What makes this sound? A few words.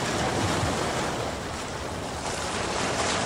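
noise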